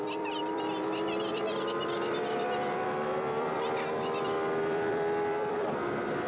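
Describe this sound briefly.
Audi R8 engine heard from inside the cabin, accelerating hard at highway speed. Its pitch climbs, drops at each upshift and climbs again, several times over, with road and wind noise underneath.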